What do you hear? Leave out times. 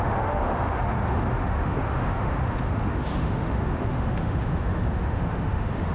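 Steady road traffic noise, swelling several times as cars pass, with short high bird chips and a few brief downward-sliding calls over it.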